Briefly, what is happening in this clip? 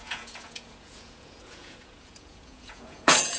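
Metal hand tools being handled and set down on a wooden workbench: a few light clinks.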